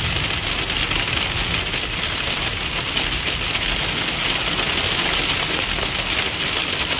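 Freezing rain and sleet pelting a car's windshield and roof in a steady, dense patter of fine ticks, heard from inside the car, with a low rumble underneath.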